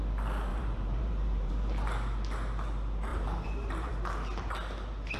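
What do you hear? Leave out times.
Table tennis rallies.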